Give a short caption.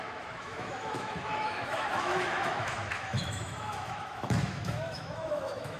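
Futsal ball being kicked and bouncing on an indoor court floor, the thuds echoing in a large sports hall, amid shouting from players and spectators.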